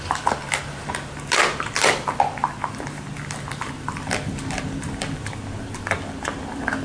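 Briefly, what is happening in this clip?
Border collie chewing a duck-neck bone treat, with irregular sharp crunches as its teeth crack the bone.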